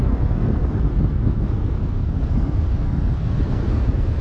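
Wind buffeting the microphone as a steady low rumble, over the wash of open-sea waves.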